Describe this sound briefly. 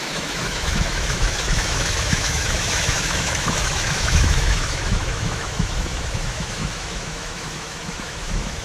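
Small rocky forest stream running and trickling over stones, a steady rush of water.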